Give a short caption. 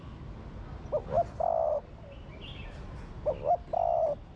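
Spotted dove cooing.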